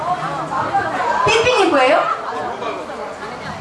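Indistinct talk and chatter between people, with a brief low knock about one and a half seconds in.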